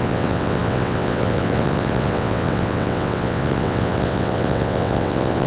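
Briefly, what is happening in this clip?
Steady rain falling on a flooded paved road and puddles, a continuous even hiss with a few faint sharp drop ticks.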